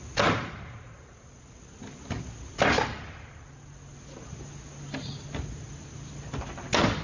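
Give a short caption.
Pneumatic nail gun firing nails into pine siding boards.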